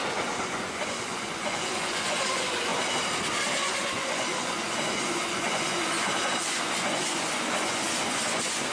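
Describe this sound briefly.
Container freight train's wagons passing close at speed: loud, steady wheel-on-rail noise with several high, thin ringing tones from the wheels on the rails.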